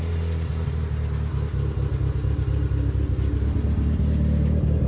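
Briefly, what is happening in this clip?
Turbocharged 4G63 four-cylinder engine of an Eagle Talon TSi idling steadily on freshly fitted spark plugs, with an even low exhaust pulse.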